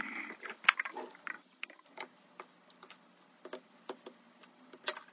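A drawer sliding open, then light clicks and clatter as makeup compacts, palettes and lipstick tubes are moved about in plastic drawer organizers. The sharpest click comes about half a second in.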